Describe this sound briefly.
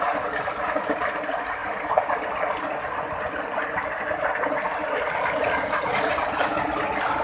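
Water from a tubewell pump outlet gushing into a concrete tank and running off along an open channel: a steady rush and splash.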